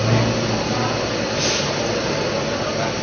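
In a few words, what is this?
pneumatic actuator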